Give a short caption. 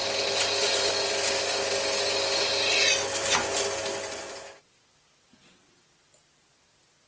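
Drill press running steadily as a small twist drill bores into a cast aluminium part, with a couple of sharp clicks early in the drilling.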